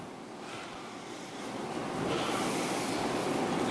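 Soft rustling and shuffling noise in a large hall that grows louder about halfway through, with a single knock at the very end.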